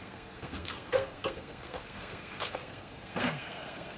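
Maine Coon kittens squirming and nursing on a cloth sheet: faint, scattered soft clicks and rustles, with one sharper click about two and a half seconds in.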